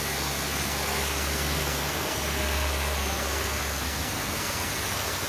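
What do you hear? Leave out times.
Waterfall cascading over rock: a steady rushing of water.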